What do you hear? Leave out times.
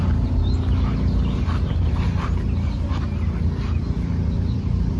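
Outdoor yard ambience.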